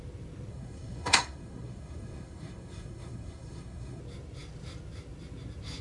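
Domestic cat purring steadily in a low, fluttering rumble, with the soft rubbing of a hand stroking its fur. One sharp click about a second in.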